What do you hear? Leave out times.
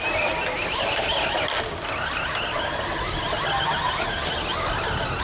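WLtoys L959 radio-controlled buggy's electric motor and gears whining, the pitch swooping up and down again and again as the throttle is worked.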